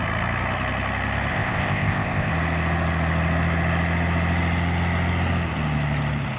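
Diesel engine of a Randon RK 430B off-road dump truck running steadily while its bed tips up to dump a load of earth. The engine note drops away near the end.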